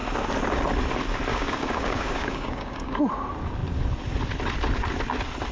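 Orbea Wild FS mountain bike rolling over a loose gravel trail: tyres crunching, with the frame and chain clattering. About three seconds in comes one brief, loud pitched sound that falls in pitch.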